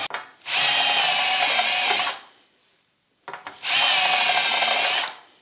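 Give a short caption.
Cordless drill drilling holes through an aluminium saw guide rail.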